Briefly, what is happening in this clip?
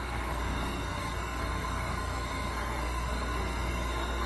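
Electric heat gun blowing steadily, its fan giving an even rush of air with a faint steady whine, heating a stick-on grip wrap to soften it onto a pistol grip.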